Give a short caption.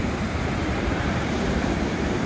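Rough sea surf breaking on a pebble beach.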